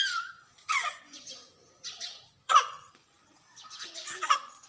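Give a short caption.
A baby's short, high-pitched squeals and fussy cries, about five of them, the first sweeping sharply upward in pitch; the sounds of an infant growing fretful just before breaking into crying.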